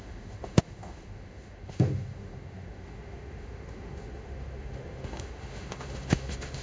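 Football struck by a boot on artificial turf: a sharp tap about a second in, the loudest kick with a low thump about two seconds in, and another firm touch near the end, over a steady low rumble.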